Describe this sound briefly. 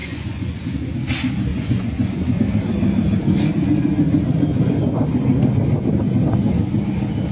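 Fishing boat's engine running steadily under way, with water rushing along the hull.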